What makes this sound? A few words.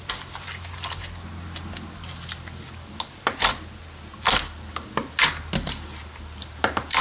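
slime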